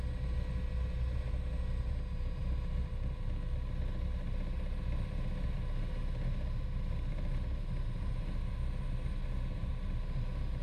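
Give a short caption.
Sikorsky S-58T helicopter heard from inside the cockpit while landing: the main rotor and its twin PT6 turbine Twin-Pac running steadily, a heavy low rumble with several steady whining tones over it.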